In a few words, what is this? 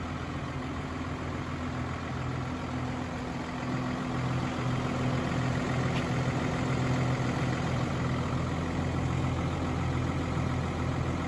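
tractor engine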